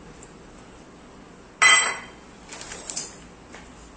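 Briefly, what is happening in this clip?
A steel spoon scraping and clinking against steel vessels as chopped ingredients are spooned from a steel pot into a steel mixing bowl: a long run of quick scrapes and taps.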